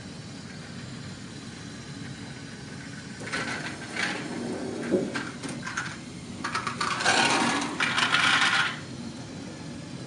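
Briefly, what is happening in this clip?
Lego Technic train modules running: a rotary dumper and an elevator driven by small electric motors, with a steady motor whir. Over it come repeated bursts of plastic clatter as the gears, track and wagon move and the small plastic balls rattle and tumble out.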